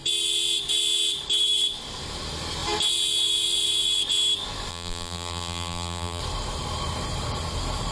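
A vehicle horn honking with a two-note pitch: three short blasts, then a pause and one long and one short blast. After that, steady road noise from the motorcycle ride.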